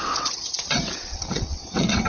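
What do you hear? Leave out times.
Hot cast-iron pie iron sizzling as its two halves are pried open on a grilled cheese sandwich, with several sharp metal clicks and clanks from the iron and its handles.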